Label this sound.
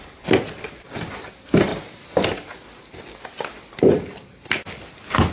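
mortar and pestle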